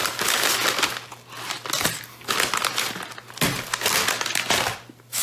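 Paper takeout bag crinkling and rustling as it is handled and opened, in a string of short bursts.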